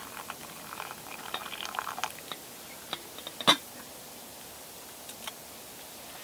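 Hot water pouring from a GSI stainless steel camping kettle into a steel mug, trickling and splashing for about two and a half seconds. About three and a half seconds in there is a single sharp metallic clink as the kettle is set down on a wooden stump.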